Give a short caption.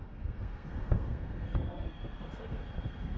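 Wind buffeting the microphone, with road rumble, from a car moving along a highway.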